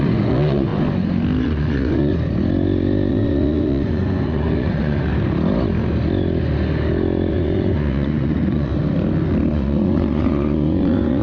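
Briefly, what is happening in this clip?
Honda CRF250R motocross bike's four-stroke single-cylinder engine being ridden hard, its pitch rising and falling over and over as the rider opens and closes the throttle and shifts through the gears.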